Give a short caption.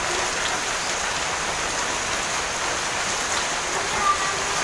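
Rain falling steadily, an even hiss.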